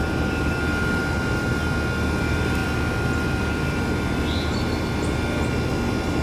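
Steady outdoor background rumble with a faint constant high whine, and a couple of faint short chirps.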